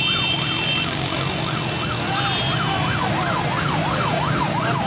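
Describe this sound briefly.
A siren in a fast yelp.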